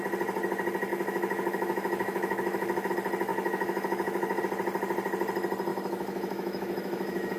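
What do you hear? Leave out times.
Kobalt two-stage 175 psi air compressor running continuously on its break-in run, the electric motor and pump giving a loud, steady, rapidly pulsing hum.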